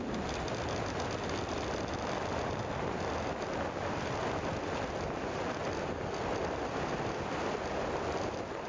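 Wind rushing over the microphone of a handlebar-mounted camera on a moving bicycle, a loud steady roar that cuts off abruptly near the end.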